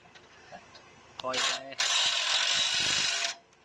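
A loud, steady hissing noise lasting about a second and a half, from repair work under an off-road truck, which starts and cuts off suddenly.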